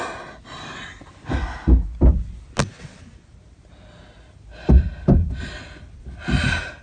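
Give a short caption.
Heavy breathing in repeated gasps, broken by sharp knocks and thumps as a handheld camera is jostled.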